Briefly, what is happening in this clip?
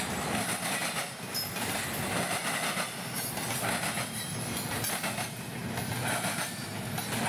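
Double-stack container well cars rolling past close by: a steady rumble of steel wheels on rail, with repeated clacks as wheels go over the track and a faint wheel squeal now and then.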